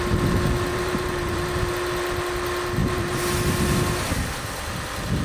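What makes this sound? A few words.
diesel locomotive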